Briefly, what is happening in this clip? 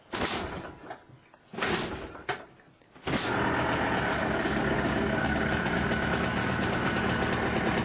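Cold start of a 2002 Yamaha Blaster's single-cylinder two-stroke engine on full choke after weeks unused: a few kicks of the kick starter.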